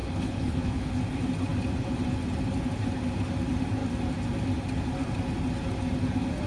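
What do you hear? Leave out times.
Steady cabin drone of an Airbus A380 airliner in descent, heard from inside the cabin: jet engines and rushing airflow, with a low rumble and a constant hum.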